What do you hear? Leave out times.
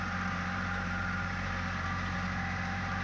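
Tractor engine running steadily while pulling a three-point mounted moldboard plow through the soil. It is a constant, even drone with no change in speed.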